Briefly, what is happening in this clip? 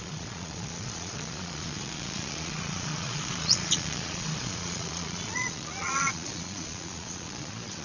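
Baby macaque screaming in distress while an adult monkey pins it down, a harsh, continuous crying.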